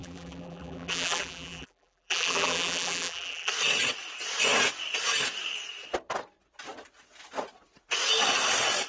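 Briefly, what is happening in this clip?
Angle grinder grinding the rusted steel of a 1948 GMC pickup tailgate, in a series of short bursts that stop abruptly.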